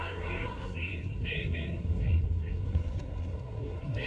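Car driving on a wet highway, heard from inside the cabin: a steady low rumble of road and engine noise. High voices chatter over it for the first couple of seconds.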